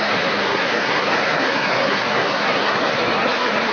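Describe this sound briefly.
River rapids: fast water rushing over and around boulders, a steady, unbroken roar of white water.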